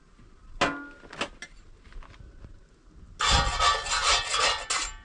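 Metal cooking gear at a wood fire: a ringing metallic clank with a couple of lighter clicks, then about a second and a half of rapid metal-on-metal scraping and rattling against the wire grill and griddle.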